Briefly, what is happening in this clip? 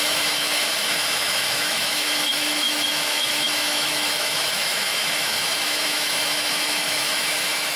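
CNC wood router spindle running with a steady hum while its bit cuts into a wooden board, over a hiss of cutting.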